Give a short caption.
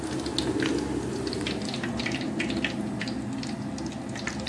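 Potato-and-beef balls deep-frying in a pot of oil: a steady crackle with many small pops, and a metal slotted spoon clinking against the pot.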